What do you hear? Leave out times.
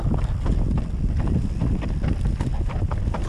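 Wind buffeting the microphone of a camera on a moving mountain bike, over the tyres rolling and the bike rattling on a rough dirt singletrack descent, with scattered clicks and knocks from stones and bumps.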